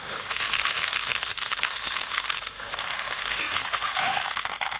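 Dense, continuous rattling and crackling as a motorcycle seat stuffed with loose cartridges is pulled apart: metal rounds clinking against each other amid the rustle of the torn seat cover. It dies down about four and a half seconds in.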